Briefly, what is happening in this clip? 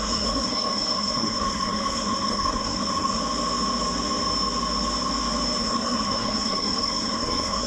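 Doosan Puma 2600SY II CNC lathe's live milling spindle running steadily while a small ball end mill cuts a slot in a Teflon part, with the axes moving in simultaneous four-axis motion. It makes a constant high-pitched whine over a low machine hum.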